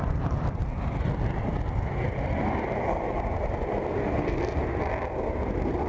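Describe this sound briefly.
F-16 fighter jet's engine roar, steady and loud as the jet flies a pass.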